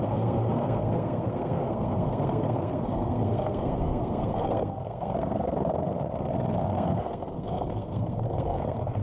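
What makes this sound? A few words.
skateboard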